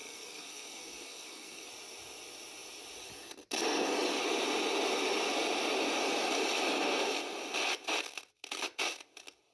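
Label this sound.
radio static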